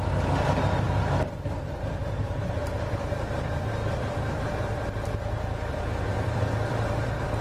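Fishing boat's engine idling, a steady low hum heard from inside the wheelhouse; it becomes a little quieter about a second in.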